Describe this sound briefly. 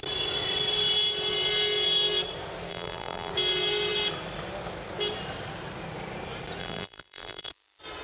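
Street traffic with vehicle horns honking.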